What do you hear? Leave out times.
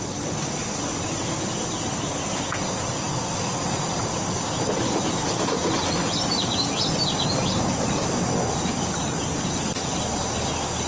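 A steady insect chorus in the background.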